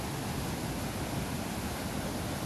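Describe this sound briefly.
Rushing whitewater of a fast, rocky mountain river: a steady, unbroken wash of water noise.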